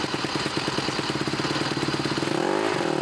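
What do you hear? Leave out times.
Honda CRF150R's four-stroke single-cylinder engine idling with a rapid, even beat, freshly rebuilt and warming up after a cold start.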